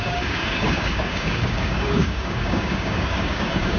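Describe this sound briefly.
Railway passenger coaches rolling along yard track, heard from a coach window: a steady rumble of wheels on rail with occasional clicks and knocks over joints and points.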